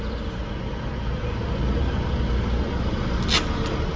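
Small delivery truck's engine running in the street, slowly growing louder as it draws near. A brief sharp sound cuts in about three and a half seconds in.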